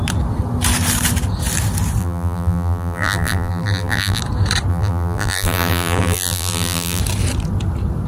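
Wooden matches being struck against a matchbox: several short scraping strikes, the sharpest about halfway through, followed by a brief hiss.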